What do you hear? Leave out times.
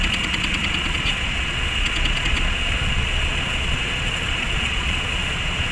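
Steady background hiss with a faint low hum, plain room tone.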